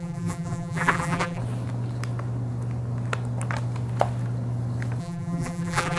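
Bible pages rustling as they are leafed through, in short bursts with a few soft clicks, over a steady low electrical hum.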